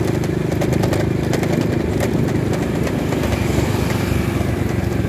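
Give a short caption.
Motorcycle engine running steadily while riding, with road and wind noise.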